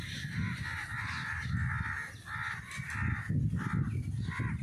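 Crows cawing in a string of harsh, repeated calls, about two a second, over a low rumble.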